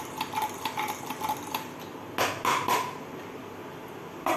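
Metal kitchen utensils clinking against a steel cooking pot: light taps in the first two seconds, then three sharp clinks in quick succession and one more near the end, each ringing briefly.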